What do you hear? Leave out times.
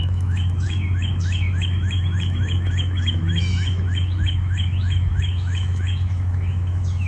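Outdoor ambience of chirping.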